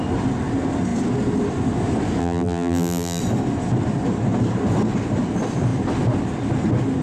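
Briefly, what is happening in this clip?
Running noise of a train hauled by a MÁV M43 diesel-hydraulic locomotive, heard through an open window.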